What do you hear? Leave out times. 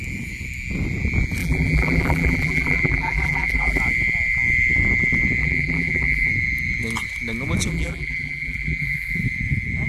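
A steady, high-pitched night chorus of frogs and insects. Under it runs a heavy low rumble of the microphone being handled and carried while wading.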